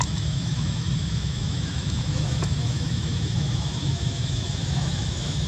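Steady outdoor background noise: a low rumble under a constant high hiss, with a few faint clicks.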